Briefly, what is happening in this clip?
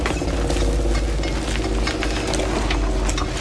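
Film soundtrack ambience: a low rumble with many faint, scattered clicks and scrapes.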